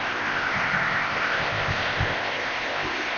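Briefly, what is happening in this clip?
Model trains running on a model railway layout: a steady rattle of wheels on track with a faint motor whine.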